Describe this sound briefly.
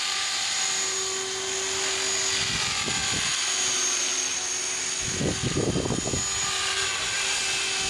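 Align T-REX 450SE v2 electric RC helicopter flying, its motor and drivetrain giving a steady high whine over a lower steady tone.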